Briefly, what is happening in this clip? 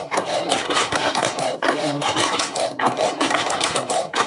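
Cricut cutting machine cutting a vinyl decal from a roll of smart vinyl: its motors whir and click quickly and irregularly as the blade carriage shuttles back and forth.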